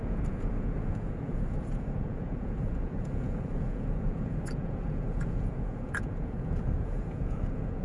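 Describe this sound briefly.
Steady low road noise heard from inside a car moving at highway speed: a constant rumble of tyres and engine.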